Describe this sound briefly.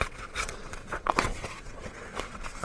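Paper rustling and short crinkling flicks as the pages of a small CD box-set booklet are turned by hand.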